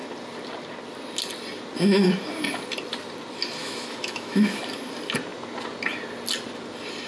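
A person chewing a mouthful of tender beef Wellington, with soft, wet mouth clicks. She twice hums a closed-mouth "mmm" of enjoyment: a longer one about two seconds in, which is the loudest sound, and a brief one past the middle.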